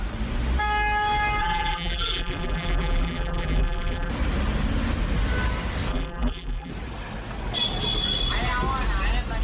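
Car horn honking in heavy city traffic, one steady note about a second long near the start, then a short toot, over the low steady rumble of engines heard from inside a car. A voice is heard near the end.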